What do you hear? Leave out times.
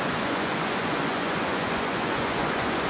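Steady rushing of river water, an even, unchanging hiss.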